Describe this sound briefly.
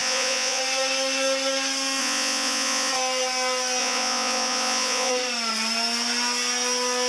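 Black+Decker electric sheet sander running steadily, sanding paint on a steel motorcycle gas tank with 120-grit paper.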